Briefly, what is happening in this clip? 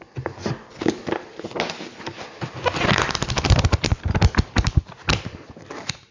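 Pages of a thick softcover textbook being riffled and flipped fast by hand.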